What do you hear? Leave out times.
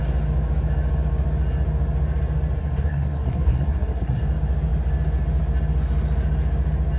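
Kansas City Southern diesel locomotive running with a deep, steady drone as it rolls slowly past.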